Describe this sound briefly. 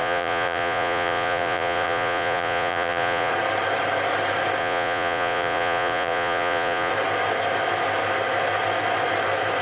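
A few sharp knocks.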